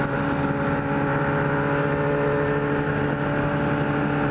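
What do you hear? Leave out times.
Kawasaki Z1000 inline-four engine under way at highway speed.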